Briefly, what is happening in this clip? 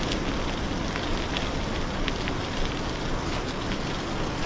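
Mountain bike rolling downhill on a wet gravel road in the rain: a steady rush of tyre and wind noise on the microphone, with scattered sharp ticks throughout.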